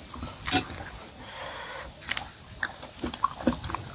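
Night insects chirping steadily in two high, unbroken bands. A single sharp click sounds under a second in, followed by soft scattered clicks of eating.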